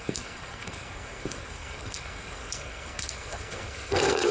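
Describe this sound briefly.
Long-handled stable broom sweeping straw across a wet concrete yard in repeated scraping strokes.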